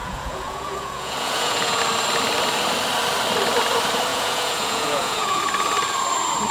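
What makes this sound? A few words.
aircraft engine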